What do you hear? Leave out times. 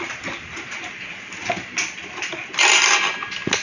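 Scattered clicks, taps and small knocks of screws, springs and hard plastic housing being handled and fitted by hand while a Freesub P8001X heat press is assembled.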